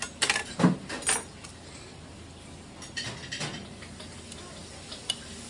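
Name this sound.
cutlery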